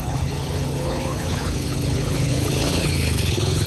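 Street traffic with motorcycle engines running close by, growing louder near the end as one passes, with voices in the background.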